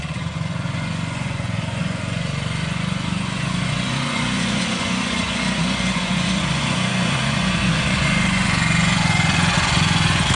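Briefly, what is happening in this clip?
Ducati Monza Junior 160's single-cylinder four-stroke engine running as the motorcycle is ridden, its note rising and falling with the throttle.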